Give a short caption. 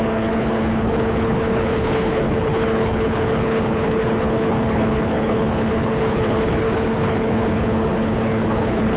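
Brushless electric motor and propeller of a Bixler 3 RC plane running at steady throttle in flight: a loud, even hum at one constant pitch, over a hiss of rushing air.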